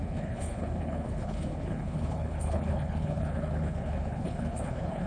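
A steady low hum and rumble, like a motor or engine running without a break, under a thin high hiss. There are a few faint brief ticks.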